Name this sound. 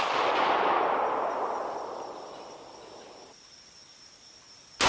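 shotgun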